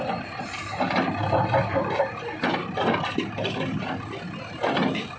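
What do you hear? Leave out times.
JCB 3DX backhoe loader's engine working under load as the backhoe arm pushes a boulder.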